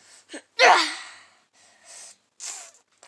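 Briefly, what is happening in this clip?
A person's short, breathy non-speech vocal bursts.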